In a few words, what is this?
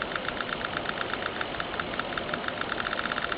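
sound emulator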